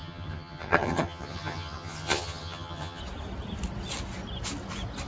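A car door being opened: a sharp click about a second in and another knock a little later, over a steady low rumble.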